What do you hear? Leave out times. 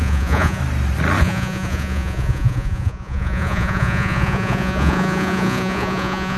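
Mercedes-Benz G550 V8 with a Fi Exhaust valved cat-back exhaust accelerating hard past, its pitch climbing and dropping through the gears. The passes swell and fade.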